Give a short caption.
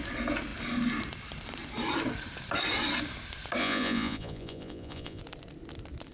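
Chopped onion scraped off a wooden board with a knife into a hot oiled frying pan, sizzling in the oil, with irregular scrapes and taps of the knife against the board and pan.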